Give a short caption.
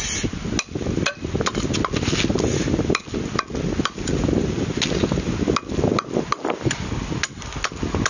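Large kitchen knife scaling a fish on a wooden log.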